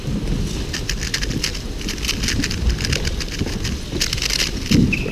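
Gan Air SM speedcube being turned fast, its plastic layers clicking in quick irregular runs that thicken about half a second in.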